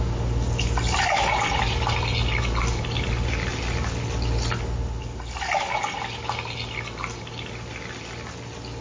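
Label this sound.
liquid pouring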